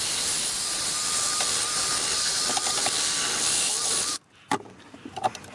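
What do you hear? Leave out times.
A cordless drill spins a wire wheel brush against the steel of a rusty axe head, a steady motor whine under a harsh scraping hiss, stopping and starting many times as the rust is stripped.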